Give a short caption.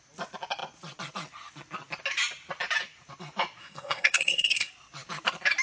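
Male spider monkey giving high-pitched squealing calls, each arching up and down in pitch.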